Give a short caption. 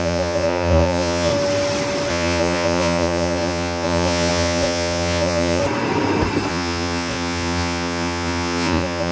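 Dyson DC02 cylinder vacuum cleaner running steadily while its floor head is pushed back and forth over a grit-covered carpet, sucking up the debris. A steady whine comes and goes, and there are a few short knocks of the head against the floor.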